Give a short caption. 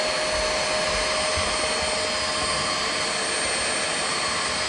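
MooSoo K17U cordless stick vacuum with a brushless motor running: a steady motor whine over rushing air, with a few low bumps.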